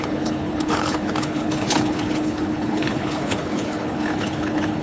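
Motorhome driving slowly, heard from inside the cab: a steady engine hum with one constant tone, and many scattered clicks and rattles.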